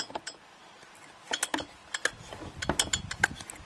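Irregular light clicks and clinks from handling the blower's hard plastic and metal parts, coming thicker after the first second and with a brief low rumble in the middle.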